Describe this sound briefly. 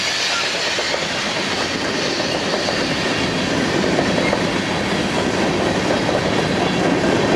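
Freight train rolling past at close range.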